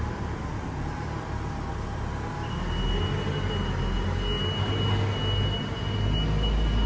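Liebherr telehandlers' diesel engines running under load with a steady low rumble as they work a bulk-material heap, the rumble swelling near the end.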